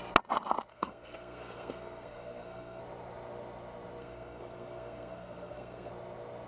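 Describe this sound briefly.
Bench grinder motor running with a steady hum while a small metal piece is held at the wheel.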